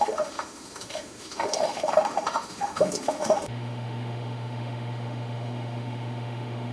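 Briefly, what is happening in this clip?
Water splashing and dripping in a sink as a freshly potted plant is watered, in uneven spurts.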